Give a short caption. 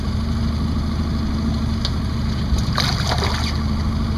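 Boat outboard motor running steadily at idle, with a hooked fish splashing at the surface beside the boat.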